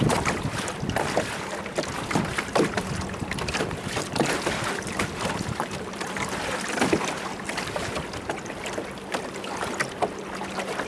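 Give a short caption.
Choppy lake water slapping and splashing irregularly against the hull of a small boat.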